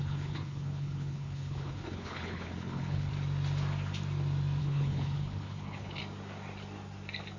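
A steady low engine drone from construction machinery outside, swelling a little midway and easing off after. A few soft chewing clicks sound over it.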